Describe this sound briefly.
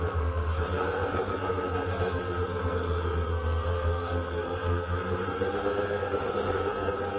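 DJI Phantom quadcopter's electric motors and propellers buzzing steadily in flight, heard from the drone's own camera, the pitch drifting slightly as the motor speeds change.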